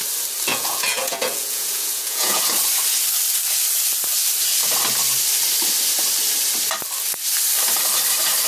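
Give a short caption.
Sliced fresh shiitake mushrooms and onion sizzling steadily in a frying pan on high heat, with frequent short scrapes and knocks as the pan is tossed and stirred with a wooden spatula.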